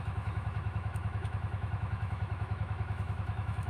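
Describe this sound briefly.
A small engine idling steadily.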